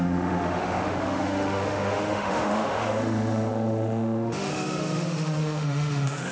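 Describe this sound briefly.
Historic racing car engines revving hard, the pitch climbing through each gear and dropping sharply at the shifts and lifts, over and over.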